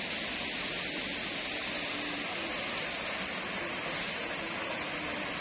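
Muddy floodwater rushing through dam sluice gates and over a weir: a steady, loud wash of turbulent water, with a faint broken hum underneath.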